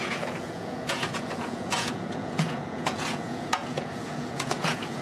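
Long metal paddle scraping and knocking against the bottom and sides of a large aluminum stockpot as a big batch of okra is stirred vigorously to keep it from sticking or burning. Irregular clanks and scrapes come every half second or so.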